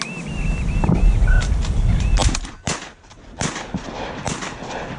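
Shotgun shots at flying ducks: four sharp blasts over about two seconds, starting a little past two seconds in, the first the loudest.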